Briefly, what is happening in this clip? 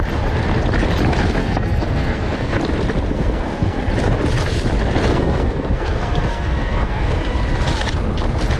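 Wind buffeting the microphone during a fast off-road trail ride, with scattered knocks and rattles from the bike over rough ground.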